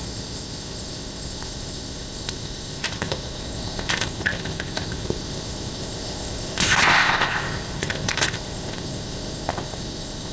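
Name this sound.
rifle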